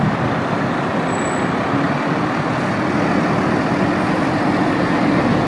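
Heavy diesel lorry engine running steadily under a constant rush of noise.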